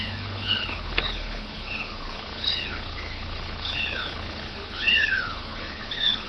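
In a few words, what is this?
cat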